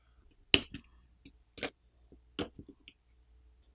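About four sharp, brief clicks spread out over a few seconds, as snap-fit flex-cable and coaxial connectors are popped off a smartphone's sub-board with a metal pry tool.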